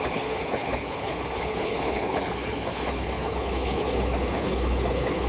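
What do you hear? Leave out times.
Train cars rolling past on the rails, wheels clattering steadily.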